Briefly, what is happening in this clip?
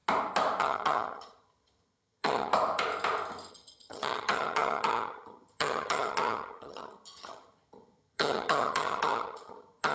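Wooden carver's mallet striking a carving gouge as it cuts into cherry wood.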